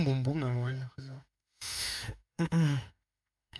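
A man's voice making wordless sounds: a drawn-out voiced sound at first, then a breathy sigh about two seconds in and a short voiced grunt after it.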